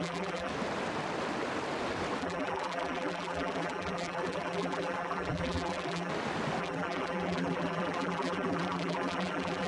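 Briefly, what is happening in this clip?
Steady rushing of a flowing stream.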